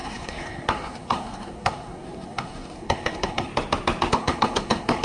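A stencil brush tapping straight down through a plastic stencil onto a chalkboard. A few scattered taps, then about two seconds in a quick, even run of dabs, about six a second.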